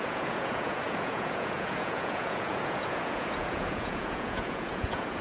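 Steady, even rushing of a stream's flowing water, with a couple of faint taps near the end.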